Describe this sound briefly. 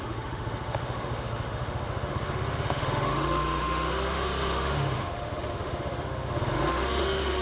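Honda CRF230F's air-cooled single-cylinder four-stroke engine running on a trail.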